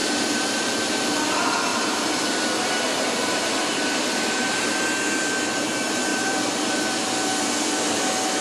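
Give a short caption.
Steady factory-floor machinery and ventilation noise.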